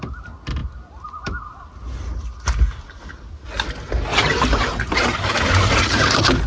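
Footsteps and dry brush and twigs crackling and snapping as someone pushes through leafless undergrowth on foot, the crackling getting busier about four seconds in. A faint steady high tone sounds in the first two seconds.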